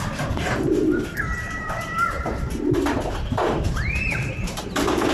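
Domestic pigeons cooing: about three low coos spaced a couple of seconds apart, with higher arching chirps in between.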